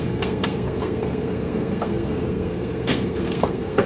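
Chalk tapping and scraping on a chalkboard as a graph is drawn: a series of short sharp ticks, bunched in the first second and again about three seconds in.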